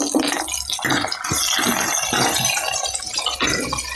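Chopped small onions sizzling and crackling in hot coconut oil in a clay pot, stirred with a steel ladle.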